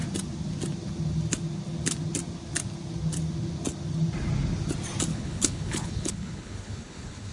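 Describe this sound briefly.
Chinese bush cricket (katydid) chewing into a cicada's body: sharp, irregular crunching clicks of its mandibles on the hard shell.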